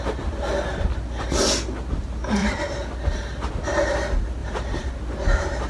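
A woman breathing hard through low jumping jacks, about one heavy breath a second, the strongest about one and a half seconds in, with soft thumps of her feet landing on the floor.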